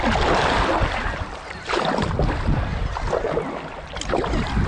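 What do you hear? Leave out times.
Kayak paddle splashing and water sloshing around a kayak stuck in very shallow water, with a few sharp clicks and knocks.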